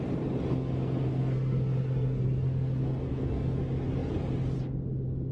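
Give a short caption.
Steady drone of a twin piston-engine light aircraft's engines and propellers heard inside the cabin, over a hiss of rushing air.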